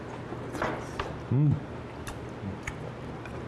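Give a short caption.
Close-up eating sounds: chopsticks clicking sharply against a bowl several times while a man picks at and chews fish from a spicy fish stew.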